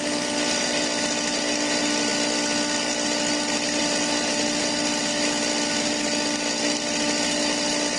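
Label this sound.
chainsaw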